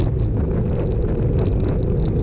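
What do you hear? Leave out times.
Wind rushing over the microphone of a bike-mounted camera and road noise from a road bike rolling on rough asphalt, steady throughout, with scattered clicks and rattles from bumps in the road.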